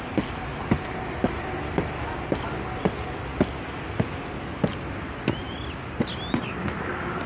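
Footsteps on stone steps: sharp, evenly spaced steps about two a second that stop about six and a half seconds in.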